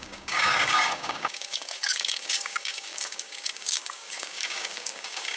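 Workshop handling noise from spring clamps and thin timber strips being worked by hand: a short rustle, then many light, irregular clicks and taps.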